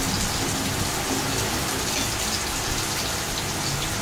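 Roasted spice mixture sizzling and crackling in a hot aluminium kadhai as it is stirred with a wooden spatula: a steady hiss with small scattered crackles.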